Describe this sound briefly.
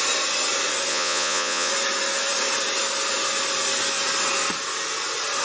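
Hoover FloorMate Edge wet floor cleaner running steadily as it is pushed over wet tile.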